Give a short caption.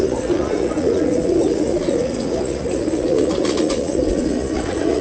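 A flock of fancy pigeons cooing without a break, many low coos overlapping into a steady murmur.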